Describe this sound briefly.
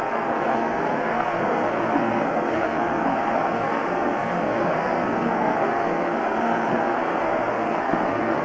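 Steady rush of a fast, silt-laden mountain river running over rocks, a constant even noise of turbulent water.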